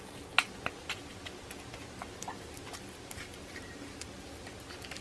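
Light clicks and taps as gloved hands handle a plastic container and press resin-soaked fiberglass cloth into it, with a few sharper clicks about half a second in and fainter ticks after, over a steady background hum.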